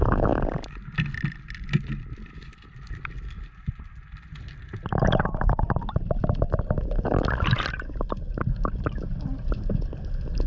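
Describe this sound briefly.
Underwater sound picked up through a camera's waterproof housing: a steady low rumble of water noise, with several louder gurgling, bubbling surges of moving water.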